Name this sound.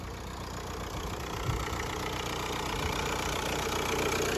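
diesel engine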